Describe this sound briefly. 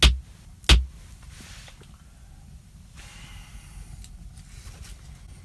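Hatchet striking wood in a series of sharp knocks.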